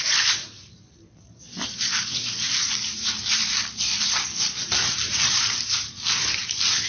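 A hand in a thin plastic glove squeezing and mixing a sticky flour-and-tapioca dough in a glass bowl: squelching dough and crinkling glove. The sound breaks off for about a second near the start, and there is one sharper click near the end.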